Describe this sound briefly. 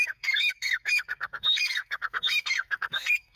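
Grey francolin (teetar) hen calling with sharp, high-pitched repeated notes.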